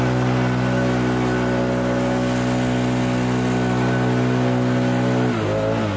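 Gas leaf blower running steadily at full throttle, its engine note falling near the end.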